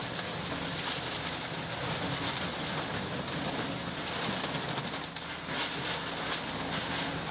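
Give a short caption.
SSI PRI-MAX PR4400 twin-shaft industrial shredder tearing apart dishwashers: a continuous loud crunching and cracking of sheet metal and plastic being ripped between the cutter shafts, over a steady drive hum.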